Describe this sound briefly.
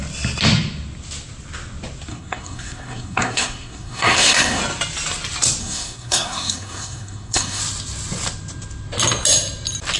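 A pizza wheel cutter rolling and crunching through a baked pizza's crust on paper, with scattered sharp clicks and knocks of metal utensils and a pan, and bursts of scraping.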